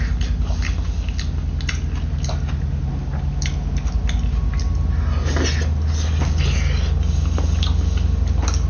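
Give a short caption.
Eating at a table: chewing, with chopsticks and a wooden spoon clicking and scraping against an earthenware stew pot and bowls in scattered short knocks.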